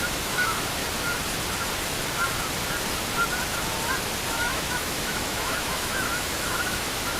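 A flock of geese honking faintly in the distance: many short calls, one after another and overlapping, with a few lower-pitched calls in the middle.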